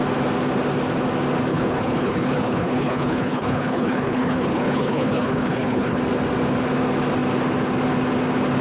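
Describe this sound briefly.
Military water tanker truck's engine running steadily to drive its pump, with the constant hiss of water jetting from the overhead spray nozzle.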